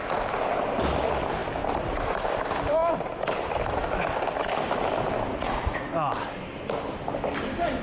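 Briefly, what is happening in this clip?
Indoor inline hockey rink sounds: indistinct voices in the hall, with scattered knocks and clicks of sticks and pucks and the roll of inline skate wheels on the plastic tile floor.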